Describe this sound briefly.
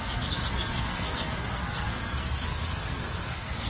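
Outdoor garden ambience.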